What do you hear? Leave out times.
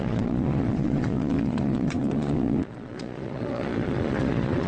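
Shopping cart rolling and rattling over a hard store floor, over a steady low hum.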